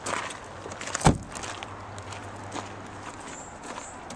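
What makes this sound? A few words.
car door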